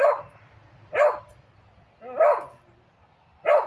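Feist dog barking treed at a raccoon it has run up a tree: four short barks about a second apart.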